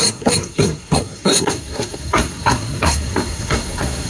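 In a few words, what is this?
mortar and pestle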